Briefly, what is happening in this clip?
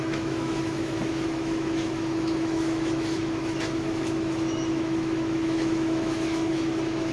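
Inside a 71-619 tram moving at a crawl: a steady electrical hum with a held mid-pitched tone.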